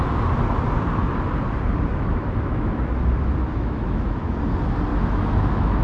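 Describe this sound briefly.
Road traffic.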